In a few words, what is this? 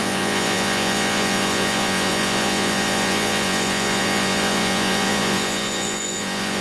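metal lathe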